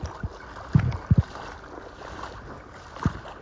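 Small wavelets lapping in shallow water at the shoreline and against a beached runabout's hull, giving a few short, low knocks and slaps, the loudest a cluster about a second in.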